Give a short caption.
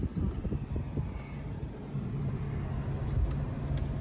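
Car engine running and road noise heard from inside the cabin as the car rolls slowly.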